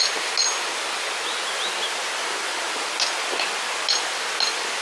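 Sharp metallic clinks at uneven intervals, about seven in five seconds, each with a brief high ringing tone, like metal striking metal.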